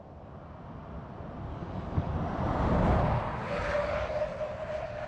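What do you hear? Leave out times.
2023 Ford Ranger Wildtrak's 3.0-litre turbo-diesel V6 under acceleration.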